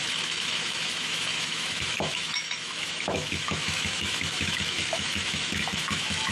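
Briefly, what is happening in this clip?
Onions and peppers sizzling in oil in a frying pan, a steady hiss.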